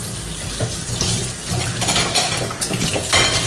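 Kitchen tap running into a stainless steel sink while a container is scrubbed with a sponge and rinsed under the stream. A few sharp knocks of dishware come through, the loudest about three seconds in.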